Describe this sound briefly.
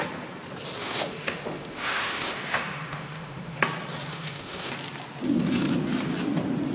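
Paintbrush strokes on a wall: a series of short, scratchy swishes of bristles dragging wet paint across the plaster, with a few light taps.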